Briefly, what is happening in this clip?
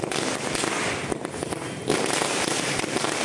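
Firecrackers bursting on a street, a dense, rapid run of bangs and crackles that goes on without a break.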